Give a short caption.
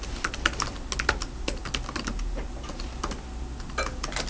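Typing on a computer keyboard.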